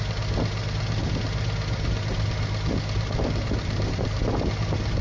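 Dune buggy engine idling: a steady low hum with scattered short knocks.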